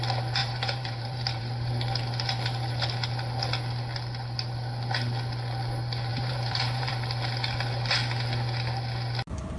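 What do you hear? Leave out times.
Electric fireplace log insert playing its simulated wood-fire crackle.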